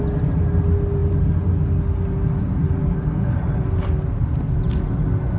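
Steady, high-pitched insect chorus, with a low rumble on the phone's microphone and a couple of faint clicks near the end.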